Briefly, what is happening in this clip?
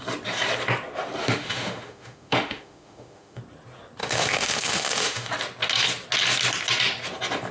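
A deck of tarot cards being shuffled by hand: scattered taps and slides of cards.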